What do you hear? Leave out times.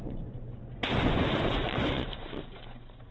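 Dashcam recordings of car crashes cut one after another.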